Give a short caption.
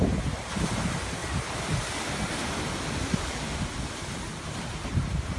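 Rough sea surf breaking and washing over rocks and a low seawall, with strong wind buffeting the microphone in gusts.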